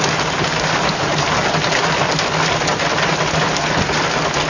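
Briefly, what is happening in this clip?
Steady rain falling, with rainwater running and dripping down a metal rain chain.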